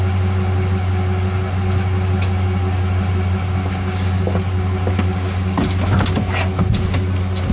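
A car engine idling steadily, heard from inside a small camper, with its alternator charging the camper battery. A few short knocks and clicks come in the last two seconds or so.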